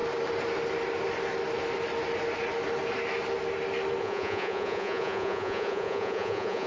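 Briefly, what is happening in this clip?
Snack-food production line machinery running: a steady mechanical hum on two close pitches over a noisy, rattling hiss.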